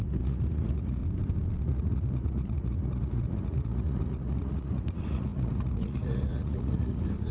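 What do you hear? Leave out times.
Steady low rumble of a car's engine and tyres heard from inside the cabin while driving along a highway.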